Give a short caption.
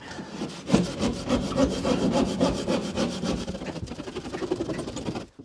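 Handsaw cutting through plasterboard in back-and-forth strokes, the blade run down the side of a timber stud to cut out a window opening.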